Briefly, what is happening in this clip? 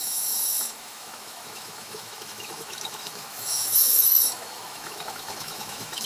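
Scuba diver breathing through a regulator underwater.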